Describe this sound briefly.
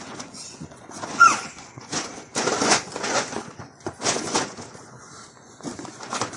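Handling noise from a boxed plastic toy dollhouse: irregular rustles, taps and knocks as hands move the cardboard box and its plastic packaging.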